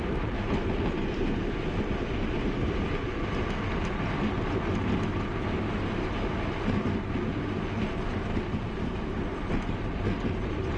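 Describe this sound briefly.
Wind buffeting a bike-mounted GoPro's microphone during a fast downhill ride, heard as a steady, dense rumble, mixed with tyre noise on the asphalt.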